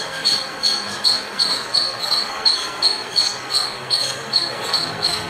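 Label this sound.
squirrel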